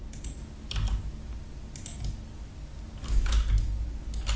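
Computer keyboard key presses and mouse button clicks, a handful of scattered clicks spread across a few seconds.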